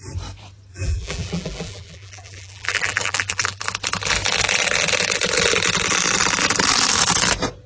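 Dry shed skin of a green iguana being peeled off its front leg, crackling and tearing. After a couple of short crackles, a long dense crackle builds and cuts off abruptly near the end.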